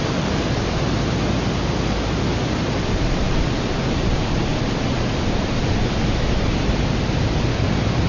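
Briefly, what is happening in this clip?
Steady, even hiss of noise with no distinct tones.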